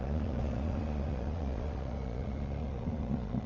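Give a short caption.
BMW R1250GS Adventure's boxer-twin engine running under way, heard from on the bike with wind and road noise, as the bike slows on a sealed road.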